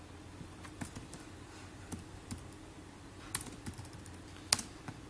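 A computer keyboard being typed on: a few separate, irregularly spaced keystroke clicks, the loudest a little before the end, over a faint steady hum.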